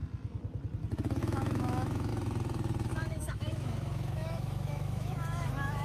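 Motorcycle engine of a Philippine tricycle (a motorcycle with a sidecar) running on the move, a low pulsing drone that grows louder about a second in.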